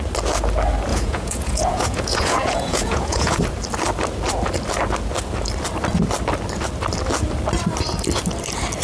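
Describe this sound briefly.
Close-miked eating sounds of spicy Schezwan fried rice eaten by hand: irregular wet chewing and smacking clicks from the mouth, with fingers gathering rice on the plate.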